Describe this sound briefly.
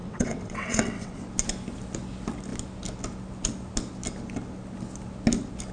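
Hex screwdriver tightening screws into metal brackets on an aluminium extrusion chassis: scattered small metallic clicks and taps, a few of them louder, over a faint steady hum.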